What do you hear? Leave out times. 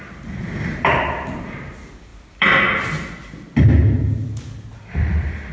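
Beatboxers making slow, sparse percussive mouth sounds.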